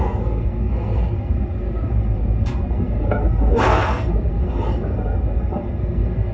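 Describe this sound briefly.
A weightlifter's forceful breaths and exhales during a heavy barbell bench press: short sharp rushes of breath.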